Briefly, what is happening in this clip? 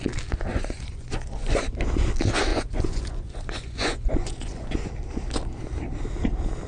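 Close-miked ASMR eating of cream layer cake: big bites and chewing, with frequent sharp mouth clicks and smacks.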